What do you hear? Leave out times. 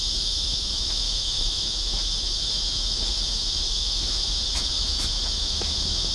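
A steady, high-pitched insect chorus, a continuous shrill buzz, with a low steady rumble underneath and a few faint clicks.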